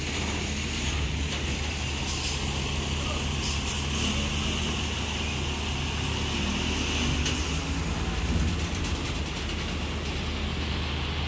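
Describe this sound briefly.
Diesel engine of a Mercedes-Benz OH 1526 coach running at low revs, a steady low drone, as the coach rolls slowly past and pulls up a ferry's loading ramp.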